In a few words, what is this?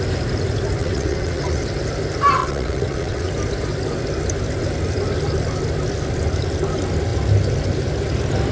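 water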